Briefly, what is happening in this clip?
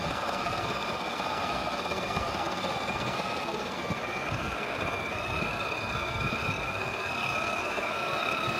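Janome 6000 electric sewing machine running steadily at speed, stitching a decorative edge pattern: a continuous rapid needle clatter with a steady high-pitched motor tone.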